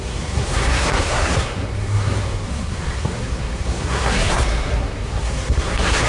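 Karate uniform fabric swishing with quick arm and body movements through a check and a block, twice, about a second in and again past four seconds, over a low steady room rumble.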